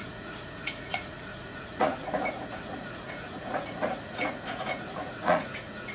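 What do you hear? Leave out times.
Brass plumbing fittings and metal tools clinking and clattering irregularly as a ball valve and union are handled and fitted together on well pressure tank pipework. A faint steady hum runs underneath.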